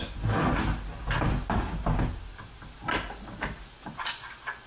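Aluminium frame of a 3018 CNC router kit knocking and clunking as it is handled and set down on a wooden workbench: a string of separate knocks and scrapes with short rattles.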